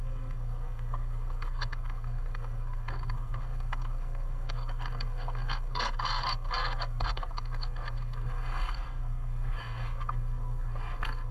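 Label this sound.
outboard motor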